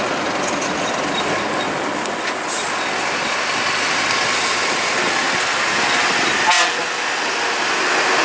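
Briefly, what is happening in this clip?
Heavy trucks' diesel engines labouring up a hairpin bend, growing steadily louder as they come close and round the turn.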